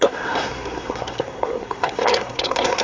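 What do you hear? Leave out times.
Hands pulling rubber bands off a bundle of software packages: irregular sharp clicks and taps as the packages are handled, with soft rustling in between.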